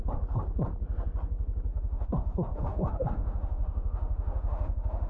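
Honda Scoopy scooter's single-cylinder engine running slowly on a rough dirt trail. Two runs of short squeaks, each falling in pitch, come over it, about five near the start and about five more around the middle.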